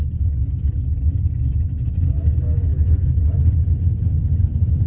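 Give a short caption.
Car engine rumbling at a deep, loud idle at the drag strip start.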